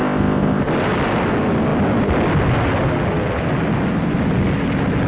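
Loud, continuous din of bomb blasts and fire, as dubbed onto archive war footage, starting abruptly and holding steady.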